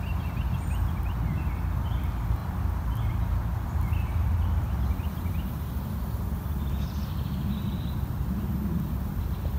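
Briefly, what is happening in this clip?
Outdoor background: a steady low rumble, with birds chirping now and then, in short scattered calls.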